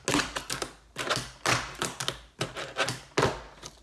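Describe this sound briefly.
Fingerboard clacking against a cardboard game box and tabletop as tricks are tried.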